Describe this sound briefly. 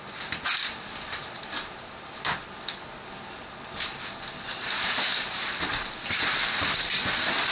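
A Chartreux cat climbing a fabric shower curtain.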